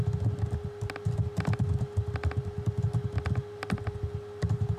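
Typing on a computer keyboard: quick, irregular runs of key clicks with short pauses between them, over a steady hum.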